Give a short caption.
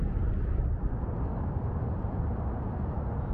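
Steady low wind rumble buffeting the microphone while riding a Onewheel GT electric board.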